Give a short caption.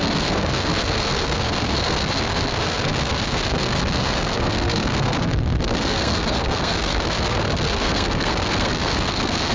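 Steady, very loud rush of wind and road noise on the microphone of a camera riding on a motorcycle at speed, with no clear engine note standing out.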